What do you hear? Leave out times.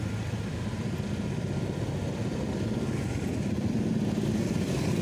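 Motorcycle engine running steadily while riding through road traffic.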